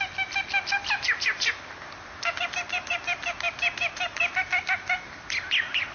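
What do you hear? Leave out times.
Budgerigar chattering: quick runs of short chirps, clicks and warbled notes in several bouts, with brief pauses between them.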